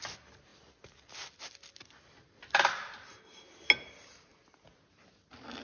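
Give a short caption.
Flanged linear bearings being set into the bored holes of a machined steel plate, with a G-clamp put on: irregular metallic clinks, knocks, scrapes and rubbing.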